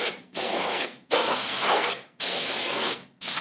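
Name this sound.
compressed air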